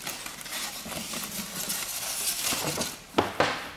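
A cardboard box being lifted off a heater packed in polystyrene and a plastic bag: cardboard and foam rubbing and rustling, with two sharp knocks about three and a half seconds in.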